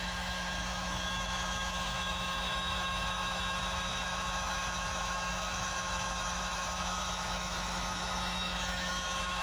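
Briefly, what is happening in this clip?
Small handheld electric mini air blower running with a steady whine, blowing air through a long thin nozzle over wet acrylic pouring paint to push and spread the paint.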